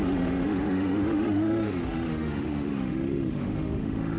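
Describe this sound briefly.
Yamaha YZ250F's 250cc four-stroke single-cylinder engine heard from on the bike, revving up and dropping back over and over as the rider works the throttle and gears around a motocross track.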